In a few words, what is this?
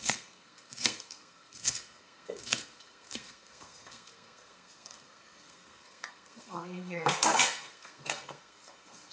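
cleaver chopping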